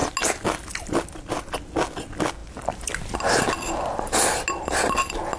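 Close-up eating sounds: crunching and chewing of a mouthful of stir-fried vegetables and rice, with irregular sharp clicks of chopsticks against a ceramic bowl, some of them ringing briefly.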